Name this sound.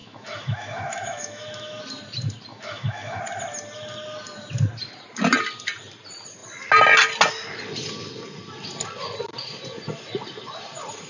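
rooster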